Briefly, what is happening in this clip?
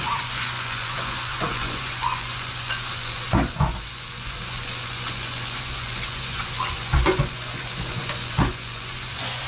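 Chicken fillets sizzling steadily in a hot skillet, with a few sharp knocks.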